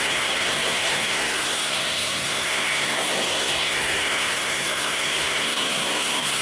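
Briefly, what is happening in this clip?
Dyson Ball upright vacuum cleaner running on carpet.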